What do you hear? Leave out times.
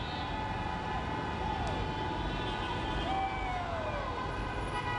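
Many car horns blaring at once, several held long, over a dense din of crowd and traffic.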